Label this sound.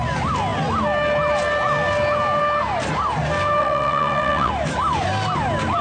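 siren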